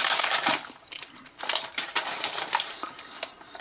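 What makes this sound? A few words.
snack chewing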